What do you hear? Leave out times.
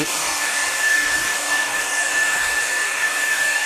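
Hair dryer running steadily, drying wet watercolour paint on paper: an even rush of air with a steady high whine.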